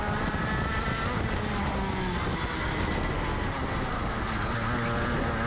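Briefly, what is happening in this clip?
Rotax Max Senior kart's 125cc single-cylinder two-stroke engine at racing speed, its pitch climbing as it accelerates and dropping as the driver lifts, several times over, as it runs through the corners of a lap.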